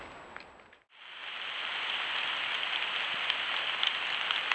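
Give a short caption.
Steady hiss of outdoor ambience picked up by a trail camera's microphone, sprinkled with faint ticks and crackles.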